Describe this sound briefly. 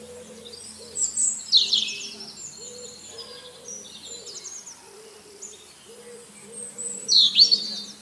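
Birdsong from a nature-sounds track.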